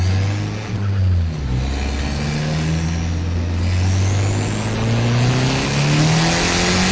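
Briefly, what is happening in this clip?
Drift car heard from on board, its engine revving up and down again and again as the car slides, over a constant hiss of tyre squeal.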